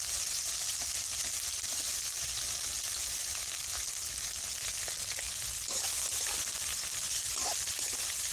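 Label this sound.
frying onions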